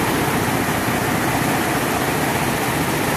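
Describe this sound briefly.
Picanol weaving loom running, with more looms running in the weaving shed around it.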